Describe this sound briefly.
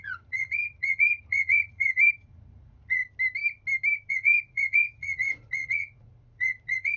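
Cockatiel whistling a tune.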